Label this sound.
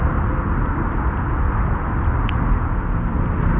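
feeding animals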